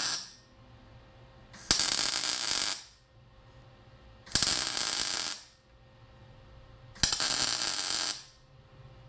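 Wire-feed welder laying four short tack welds, each about a second of loud crackling arc, tacking a steering U-joint onto its steel shaft at four points. A steady low hum carries on between the tacks.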